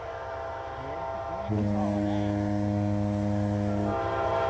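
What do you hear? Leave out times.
Amtrak diesel locomotive sounding its air horn as it approaches a grade crossing.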